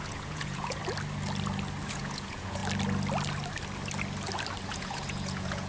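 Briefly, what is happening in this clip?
Shallow river water rippling and gurgling around a partly submerged rock, with many small bubbling splashes over a low steady hum.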